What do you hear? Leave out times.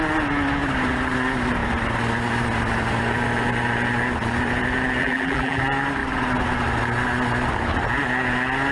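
Racing kart engine heard from on board at race pace, its pitch rising on the straights and dropping into the corners, lap after lap.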